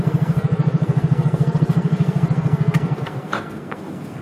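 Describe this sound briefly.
Motor scooter engine running as the scooter rides along a street.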